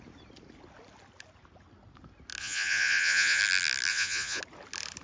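Fishing reel whirring steadily for about two seconds, starting just under two and a half seconds in, with a shorter burst a little later, as a hooked fish is played in on a bent rod.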